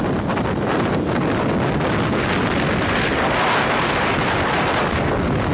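Strong tornado wind rushing and buffeting the microphone, a steady noise that swells a little around the middle.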